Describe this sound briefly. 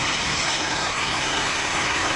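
A motor vehicle's engine running steadily, with even running noise and no change in speed.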